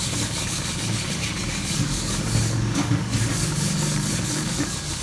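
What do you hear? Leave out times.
Tocino (sweet-cured pork) simmering in water in an aluminium wok: a steady bubbling hiss as the water is boiled off to tenderise the meat.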